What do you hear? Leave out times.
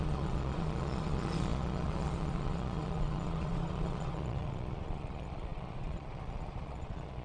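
Motorcycle engine running at road speed under a steady rush of road noise.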